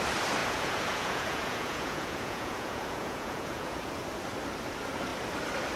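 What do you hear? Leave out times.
Steady rushing outdoor noise with no distinct events.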